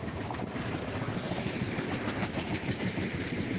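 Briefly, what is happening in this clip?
Long Island Rail Road electric multiple-unit commuter train approaching and running past, growing steadily louder.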